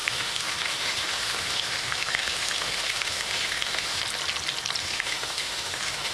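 Coated chicken pieces deep-frying in hot oil: steady sizzling with many small crackles and pops.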